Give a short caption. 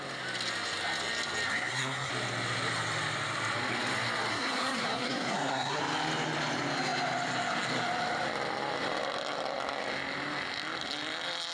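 Several folk-race saloon car engines revving hard on a gravel track, their pitch rising and falling as the cars drive through the corners, with tyre and gravel noise underneath.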